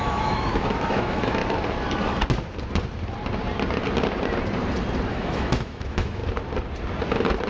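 Fireworks display: a continuous rumble of aerial shell bursts, with several sharp reports standing out, the loudest about five and a half seconds in.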